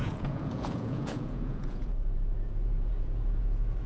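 Vehicle engine running, heard from inside the cab: a steady low drone that takes over about halfway through. Before it comes a rougher, noisy stretch with clicks.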